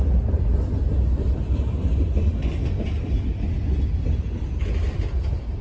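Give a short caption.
Freight train of tank cars rolling past: a steady rumble of wheels on rail.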